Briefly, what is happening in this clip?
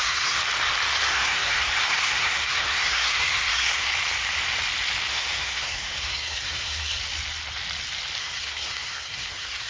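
Potato wedges frying in a pan of hot oil, a loud steady sizzle.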